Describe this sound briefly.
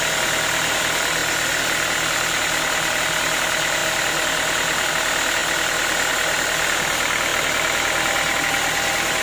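Sawmill band saws running steadily while teak wood is cut: a constant, loud machine drone with no distinct events.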